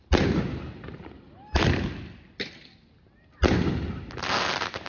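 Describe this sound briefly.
Aerial fireworks bursting overhead.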